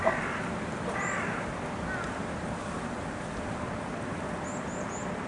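Two short, harsh animal calls about a second apart, each with a falling pitch, preceded by a sharp click. Faint, high chirps of small birds follow three times in quick succession later on.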